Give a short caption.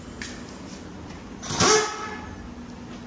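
Impact wrench at a truck's front wheel, run in a few short bursts over a steady low hum.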